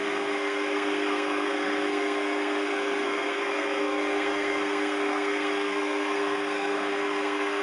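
Small Chinese benchtop lathe running at a steady speed: an even hum with a low whine over a soft hiss.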